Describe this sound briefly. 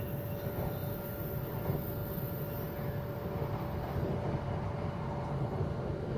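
Steady running noise inside a Shinkansen bullet train car at speed: an even low rumble from the wheels and track.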